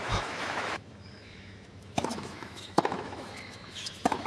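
A brief burst of crowd applause on a tennis stadium court that cuts off abruptly about a second in. Then a few single sharp knocks of a tennis ball, bounced on the hard court and struck by a racket as a new point starts.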